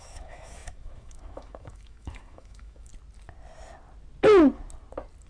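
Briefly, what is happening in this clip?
Close-miked wet chewing of soft rice and spinach curry, with frequent lip smacks and mouth clicks.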